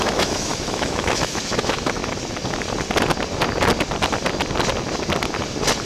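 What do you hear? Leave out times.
Passenger coach wheels clicking and clattering over rail joints and switches as the train pulls away, louder and faster as it gathers speed.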